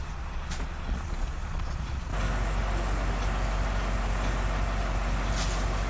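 Steady low hum of an idling vehicle engine. About two seconds in, the sound abruptly turns louder and hissier, then holds steady.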